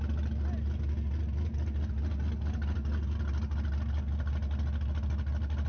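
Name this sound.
car engine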